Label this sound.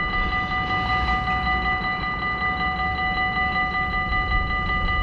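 crossing bell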